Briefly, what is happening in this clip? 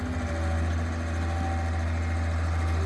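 Diesel engine of a Hitachi EX100-1 wheeled excavator running steadily while the arm digs and dumps soil, with a strong low hum and held higher tones that come and go as the machine works.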